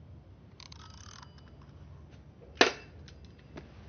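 A small plastic pill bottle being handled: a brief rattle about a second in, then one sharp click near three seconds as its cap is snapped open, followed by a few faint clicks, over a low room hum.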